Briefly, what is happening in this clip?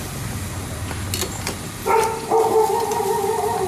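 Shrimp boiling in an aluminium pot over a gas burner, with metal tongs clicking against the pot again and again.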